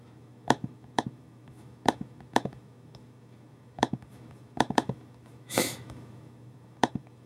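About a dozen sharp clicks and taps at uneven intervals, with a short rustle a little past the middle, over a faint low hum.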